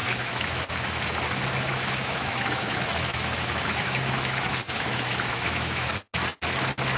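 Steady rushing of running water, with a low hum underneath. The sound cuts out for a split second three times near the end.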